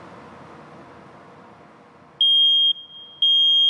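Battery smoke alarm (First Alert) sounding in test mode while its test button is held down: after about two and a half seconds of quiet, two loud, high-pitched beeps, each about half a second long and about a second apart. The alarm going off shows that the unit is working.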